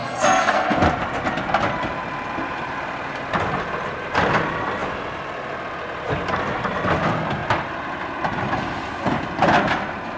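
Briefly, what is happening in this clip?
Autocar ACX garbage truck with a DaDee Scorpion automated arm running and manoeuvring, its body and arm giving off many sharp clanks and rattles.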